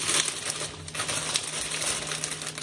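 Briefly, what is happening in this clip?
Thin plastic bread bag crinkling and rustling as gloved hands open it and pull out the sliced sandwich bread, a dense run of small irregular crackles.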